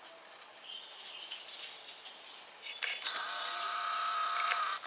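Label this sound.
zoom motor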